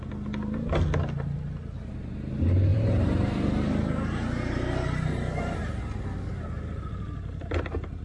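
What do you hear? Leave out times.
Can-Am Outlander 850 ATV's V-twin engine revving in surges as it works over rough trail.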